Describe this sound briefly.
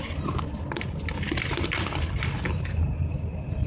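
Wet hands crumbling and squeezing lumps of dry sand-and-cement mix into a basin of water: dense, irregular crunching and crackling with wet squelches, over a steady low hum.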